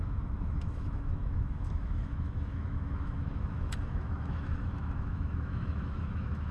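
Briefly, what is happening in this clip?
Boat motor running steadily at speed, with a rush of water and wind under it.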